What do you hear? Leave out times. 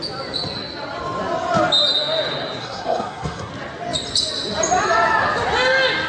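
A basketball bouncing on a hardwood gym floor during play, with voices calling out in the echoing gym.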